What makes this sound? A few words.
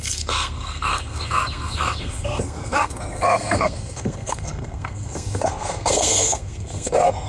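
dog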